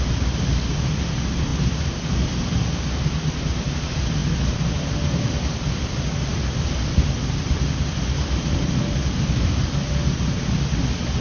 Sound effects > Natural elements and explosions
THUN-Samsung Galaxy Smartphone Thunder, Big, Rumble, Distant, Rain Nicholas Judy TDC
Big thunder rumbling in distance with rain.
rain, big, rumble, distance, thunder, Phone-recording